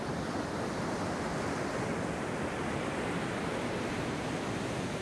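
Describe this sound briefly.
Ocean surf breaking and washing up on a beach.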